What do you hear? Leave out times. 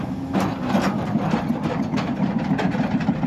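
Hyundai crawler excavator's diesel engine running as the machine works.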